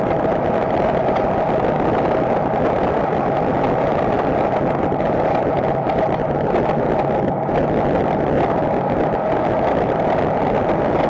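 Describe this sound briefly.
Street stock race car's small-block Chevy V8 running steadily at racing speed, loud, heard from inside the cockpit.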